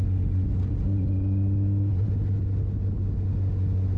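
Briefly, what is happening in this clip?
Kawasaki Ninja 1000SX inline-four engine running on its stand through an aftermarket Black Widow carbon end can, with the standard catalyst still fitted. It runs steadily and is revved several times, the pitch rising and dropping back. The low end sounds deep and throaty.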